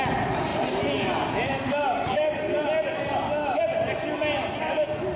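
A basketball being dribbled on a hardwood gym floor, with short sneaker squeaks and voices in the background.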